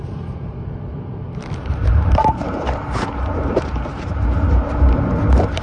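A faint steady hum, then from about one and a half seconds in a low rumbling street background with several sharp knocks and clinks. The loudest knock comes about two and a half seconds in, with a brief ring.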